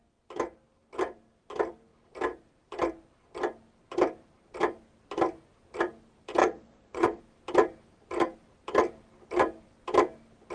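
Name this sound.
ticking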